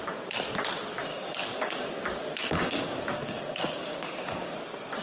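Table tennis rally: the celluloid ball clicking sharply off the rackets and the table in an irregular string of hits, about one every half second to second, the loudest about two and a half seconds in.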